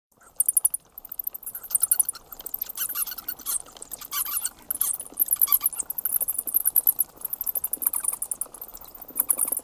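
Bats squeaking: very high-pitched squeaks in quick series, starting about half a second in.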